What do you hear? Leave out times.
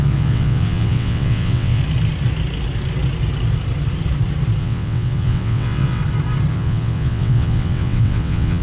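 Engines of dump trucks and a tractor running at low speed as they pass close by in a slow convoy, a steady low rumble.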